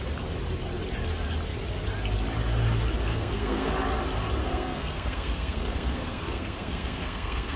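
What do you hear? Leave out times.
Steady outdoor ambience: an even rushing noise over a low, wavering rumble, with faint voices.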